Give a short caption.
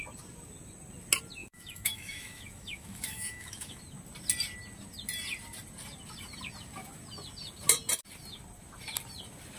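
Steel spatula clinking and scraping against a metal karahi of curry as it is stirred, some knocks ringing briefly.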